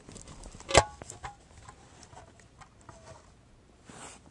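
Handling noise from a camera being set on a stand: one sharp click about a second in, then a few faint ticks and rustles.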